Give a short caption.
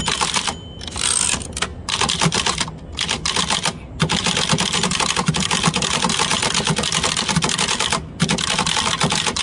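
1949 Adler Favorit 2 thrust-action manual typewriter being typed on steadily.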